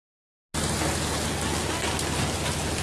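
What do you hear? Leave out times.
Steady, rain-like hiss of water spraying and splashing along the side of a pole-and-line fishing boat.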